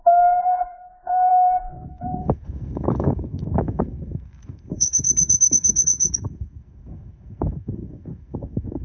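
Recall whistle blasts: three loud steady blasts near the start, two long and one short. About four and a half seconds in comes a much higher, shrill whistle held for about a second and a half with a fluttering pulse. Rough rumbling and knocks on the microphone fill the gaps.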